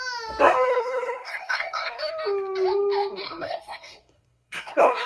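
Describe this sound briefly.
A husky howling and yowling back and forth with a toddler's laughter, the toddler's laugh coming in quick bursts.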